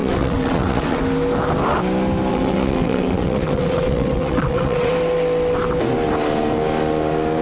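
Inflatable inshore lifeboat's outboard engine running at high speed, its note dropping and rising several times as the hull rides over the waves. Wind and rushing spray run underneath.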